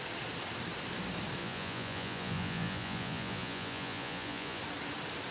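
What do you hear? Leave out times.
Heavy rain pouring steadily onto clay-tiled roofs, trees and a flooded street: a constant, even hiss that neither builds nor eases.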